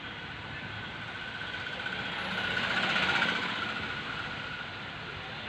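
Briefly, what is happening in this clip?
Street traffic and road noise heard from inside a moving vehicle.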